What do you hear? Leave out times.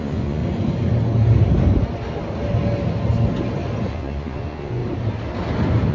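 CSX maintenance-of-way rail train rolling by, a steady low rumble of the train with irregular wheel clacks.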